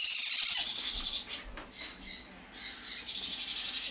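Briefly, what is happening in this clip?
Baby birds begging for hand-feeding formula.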